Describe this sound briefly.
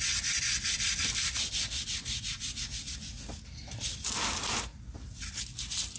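Rapid back-and-forth scrubbing and rubbing on the metal housing of an old GE bench grinder as its exterior is cleaned, with a few short pauses and a couple of sharp knocks.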